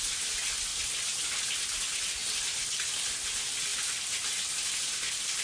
water rushing through a street drain after a big storm